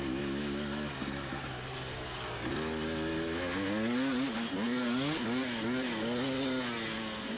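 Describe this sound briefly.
Husqvarna TE300i 300 cc two-stroke dirt bike engine being ridden, its pitch rising and falling constantly with the throttle through changes of speed.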